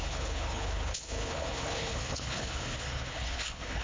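Small diesel switcher locomotive, U.S. Army #7751, running with a low pulsing rumble as it uncouples from a caboose and pulls away. A sharp metallic clank about a second in, then a few lighter clicks.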